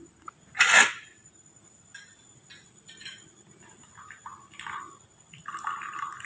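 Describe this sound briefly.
Clatter of containers and tableware being handled on a metal tray: several separate knocks and clinks.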